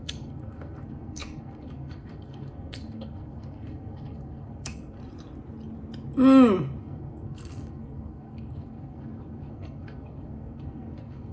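Close-up chewing and wet mouth clicks of a person eating a chicken quesadilla and a pickle. About six and a half seconds in comes a brief loud vocal sound that falls in pitch.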